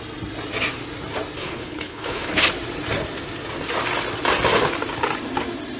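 Excavator's demolition grapple breaking off the top of a masonry wall, with rubble cracking and clattering down in scattered knocks, thickest about four and a half seconds in, over the machine's steady engine hum.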